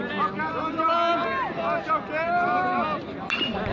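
Players and spectators shouting and chattering with drawn-out calls. About three and a half seconds in, the sharp ping of a metal baseball bat striking a pitched ball, with a brief ring after it.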